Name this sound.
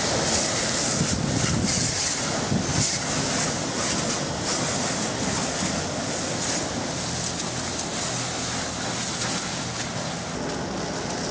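pressure washer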